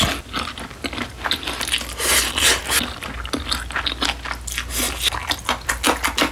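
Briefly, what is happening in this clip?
Close-miked chewing and biting of marinated grilled beef short ribs (LA galbi), meat torn from the bone with the teeth. It comes as a continuous run of irregular short mouth clicks and smacks.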